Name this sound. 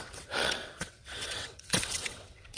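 footsteps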